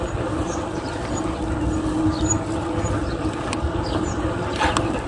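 Steady hum with low wind rumble while riding a bicycle, with a few faint high chirps.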